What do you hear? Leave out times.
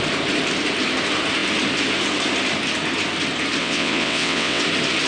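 Hornby OO gauge model steam locomotive and a long train of loaded freight wagons running along model track: a steady hissing rattle of small metal wheels on the rails, with faint fine clicks.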